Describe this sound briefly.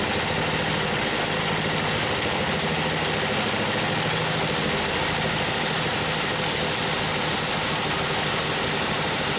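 Band sawmill running, its blade cutting lengthwise through a wangkal (Albizia procera) log.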